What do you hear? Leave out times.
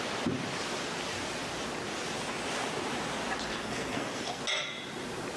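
Steady hiss of room noise.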